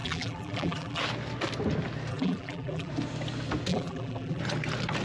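Catfish being handled in a water-filled plastic tub on a boat deck: water sloshing and knocks against the tub, the loudest about two and a half seconds in, with sharp clicks near the end as a fish is lifted out with a fish grip. A steady low hum runs underneath.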